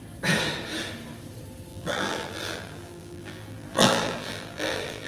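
A man breathing hard during one-arm kettlebell presses: four sharp, forceful breaths, about one per press.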